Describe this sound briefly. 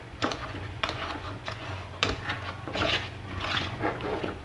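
A cooking utensil stirring a thickening flour batter in an aluminium pot.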